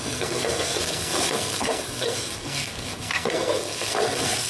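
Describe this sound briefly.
Fried rice sizzling in a nonstick wok while a metal spatula scrapes, scoops and turns it, with repeated sharp scrapes against the pan.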